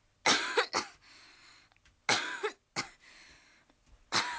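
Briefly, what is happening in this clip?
A person coughing over and over in short fits, harsh throaty coughs with pauses between, the coughing of someone with a bad cold. A steady rumbling background noise cuts off abruptly just before the coughing begins.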